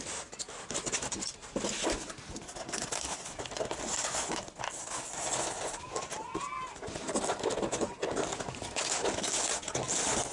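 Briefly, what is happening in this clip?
Packing tape being slit with a cutter and peeled off a cardboard shipping box, with scratchy rubbing and tearing of tape and cardboard in quick irregular strokes.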